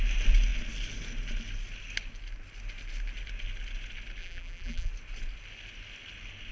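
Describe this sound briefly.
Mountain bike tyres rolling fast over a wet, muddy dirt trail, with wind rumble on a helmet-mounted camera and the bike rattling.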